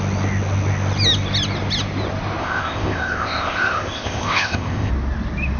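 Birds calling: a quick run of high chirps about one and a half seconds in, then a few short arched calls, over a steady low hum.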